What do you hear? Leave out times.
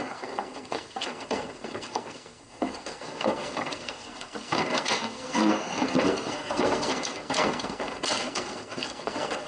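Hard plastic toy castle parts being worked loose by hand: scattered clicks, taps and light scraping as a floor piece is pried out of the Castle Grayskull playset.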